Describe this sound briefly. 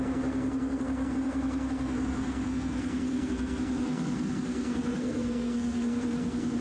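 Gyroplane in flight, its engine running loud and steady. The engine note drops slightly and comes back up a few times.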